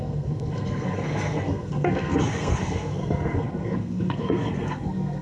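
A spoon stirring black chickpeas and yogurt in a metal pot, scraping and knocking against the pot now and then, over a steady low hum.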